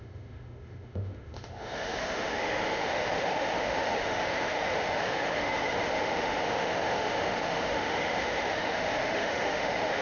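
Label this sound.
hair dryer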